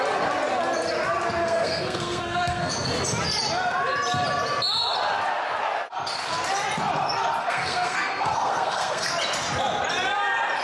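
Basketball being dribbled on an indoor court during a game, with players' and spectators' voices echoing in a large hall.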